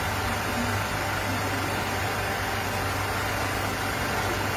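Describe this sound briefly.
Steady street traffic noise, with vehicle engines idling and a constant low hum.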